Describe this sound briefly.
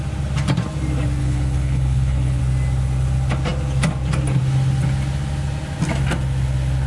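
CAT 307E2 mini excavator's diesel engine running steadily under digging work, its note dipping and rising a few times. Frequent short knocks and clanks are scattered through it.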